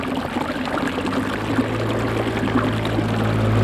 Aqueduct, Flow sound
Zoom H2n MS+XY